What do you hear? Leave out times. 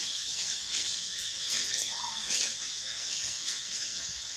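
Forest ambience: a steady high-pitched insect drone.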